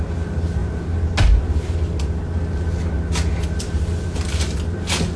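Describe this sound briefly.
Someone rummaging in a clothes closet.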